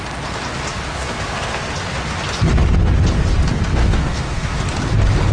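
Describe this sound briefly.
Steady rain.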